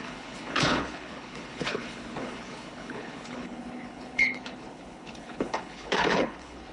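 A refrigerator door shuts with a thump about a second in, followed by quiet handling clicks, a short high beep midway and a brief clatter near the end.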